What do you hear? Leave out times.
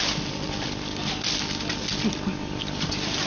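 Scattered sharp knocks and rustling from manual work with hand tools among felled logs and brush.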